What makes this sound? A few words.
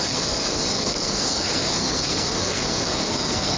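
insects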